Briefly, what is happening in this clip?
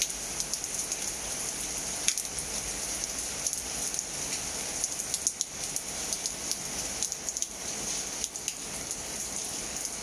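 Steady rain falling on leaves.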